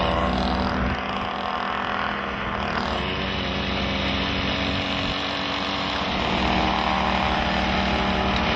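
Small two-stroke moped (Mofa) engines running steadily as the mopeds ride along.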